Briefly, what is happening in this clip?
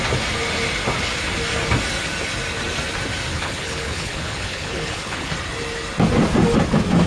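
Steam train.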